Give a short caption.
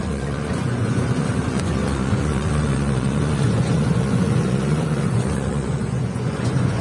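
Truck's diesel engine running under way, heard from inside the cab, its pitch shifting now and then with the throttle.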